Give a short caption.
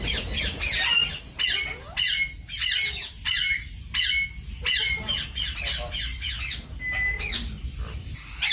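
A flock of Alexandrine parakeets squawking.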